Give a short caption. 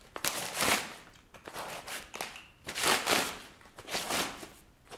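Paper and a spiral notebook being torn and crumpled under high heels on a tile floor: repeated sharp rips and crinkles mixed with heel taps, in irregular bursts with short lulls.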